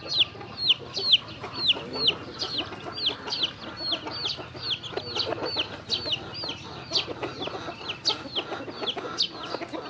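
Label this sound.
chicken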